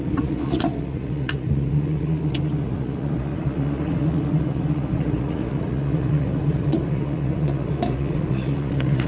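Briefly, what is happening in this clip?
Steady low hum of a ship's engines and machinery, heard on the open deck.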